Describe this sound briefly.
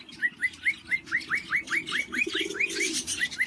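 Cockatiels calling in a fast, steady run of high chirps, broken by short pauses.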